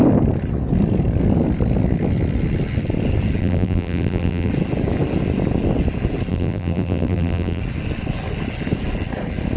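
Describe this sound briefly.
Steady rumble of wind buffeting the microphone, mixed with tyre noise from a bicycle rolling along the trail.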